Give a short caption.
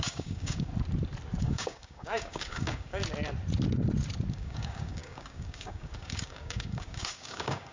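Swords striking shields and blades during armoured sword-and-shield sparring: many sharp, irregular cracks, some in quick pairs, over a low rumble.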